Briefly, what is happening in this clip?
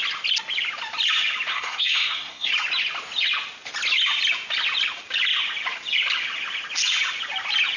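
Several budgerigars (pet parakeets) chattering without a break: a dense warbling stream of chatter.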